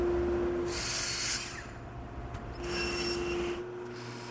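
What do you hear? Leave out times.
Drill press motor running and its bit boring into hickory in a few short runs.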